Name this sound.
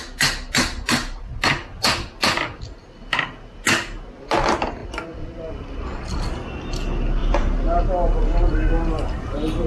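hammer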